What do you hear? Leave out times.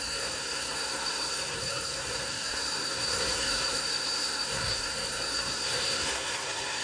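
Electric hand mixer running steadily, its beaters whisking eggs into creamed butter and sugar in a glass bowl.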